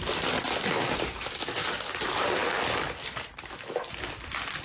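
A ring binder being handled close to the microphone: a run of rustling and scraping, loudest in the first three seconds and then tapering off.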